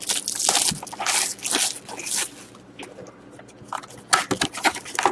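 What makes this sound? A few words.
shrink-wrap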